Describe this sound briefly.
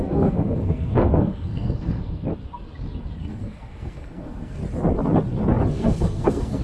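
Wind buffeting the microphone over skis hissing and scraping through snow, swelling and fading with each turn, with an occasional short sharp tap.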